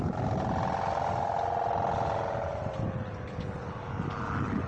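Droning hum of a kite's bow hummer (sendaren) vibrating in the wind, rising and then sinking in pitch and swelling again near the end, over wind buffeting the microphone.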